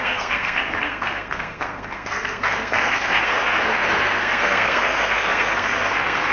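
Audience applauding, with separate claps at first that thicken into denser, steady applause about three seconds in.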